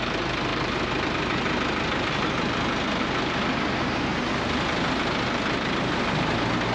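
Street traffic noise with a vehicle engine running close by, a steady low hum under the general traffic din.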